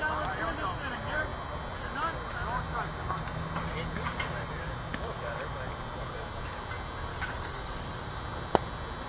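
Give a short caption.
Scattered distant voices of players calling across an open ball field over a steady background hiss, broken by a few sharp single knocks.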